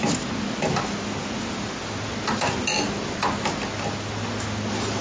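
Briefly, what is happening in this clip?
A few light clicks and glassy clinks of a plastic dropper bottle's tip touching the rims of glass test tubes while solution is squeezed into them.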